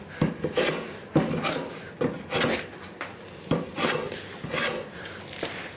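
Scrub plane taking quick repeated strokes along a board's edge, roughly two a second, each a short rasping cut of the iron through the wood. It is hogging off waste to bring the board down to a marked width line.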